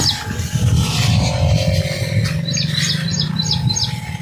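A bird calling a quick run of about five short, high chirps in the middle, with a couple more at the start, over a constant low rumble and a faint steady hum of open farmland.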